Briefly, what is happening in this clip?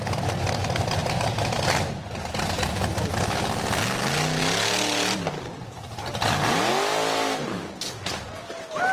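Off-road buggy's engine revving hard on a steep rock climb, its pitch swinging up and down.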